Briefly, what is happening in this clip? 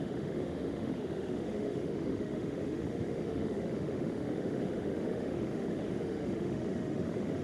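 Steady rushing noise of wind on the microphone mixed with surf washing on the shore.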